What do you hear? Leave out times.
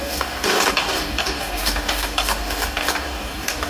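Scattered clicks and knocks of plastic parts being handled on an opened Epson L3110 inkjet printer, over a steady mechanical hum.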